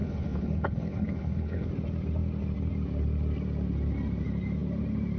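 Yamaha MT-09 motorcycle's three-cylinder engine running steadily while riding, a low, even hum.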